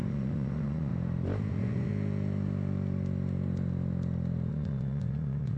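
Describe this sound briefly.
Kawasaki Z125's small single-cylinder four-stroke engine running under the rider.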